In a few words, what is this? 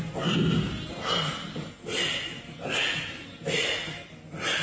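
breathing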